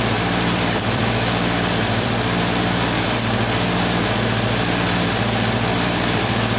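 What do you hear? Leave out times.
Arc welding with a stick electrode: the arc crackles and hisses steadily over the loud, even hum of the mains welding transformer.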